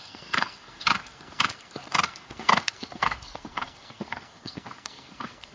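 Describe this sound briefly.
Quarter horse loping on arena dirt.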